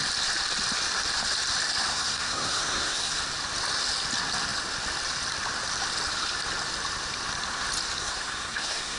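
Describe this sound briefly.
River whitewater rushing and splashing around a kayak running a rapid.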